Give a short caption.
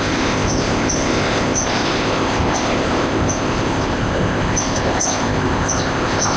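A small bird chirping repeatedly in short, high notes over a steady wash of outdoor neighbourhood background noise.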